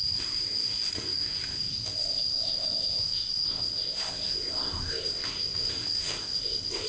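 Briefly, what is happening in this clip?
A steady, high-pitched insect drone runs throughout.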